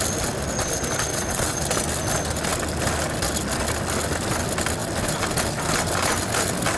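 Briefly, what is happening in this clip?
City street traffic ambience: a steady hum of vehicles.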